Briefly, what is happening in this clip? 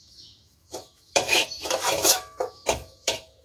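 Metal spatula scraping and stirring around a steel wok, tossing roasting shallots and garlic cloves. A few faint scrapes come first.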